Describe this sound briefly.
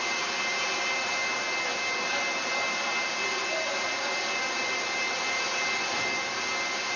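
Steady, loud drone of process-plant machinery, electric motors and pumps running, with high steady whine tones over a continuous hiss.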